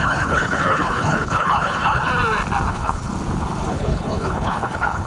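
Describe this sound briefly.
Men's voices shouting and calling in bursts over a continuous low rumble of wind and road noise as racing bullock carts run along the road.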